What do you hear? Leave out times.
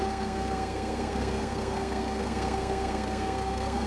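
Forklift engines idling steadily, an even hum with no change in speed.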